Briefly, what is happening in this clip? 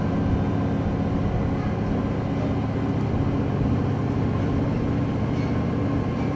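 Onboard running sound of a JR KiHa 110-series diesel railcar at around 80 km/h, heard from inside the passenger cabin. Its direct-injection diesel engine runs steadily under the floor, and the wheels clack now and then over rail joints.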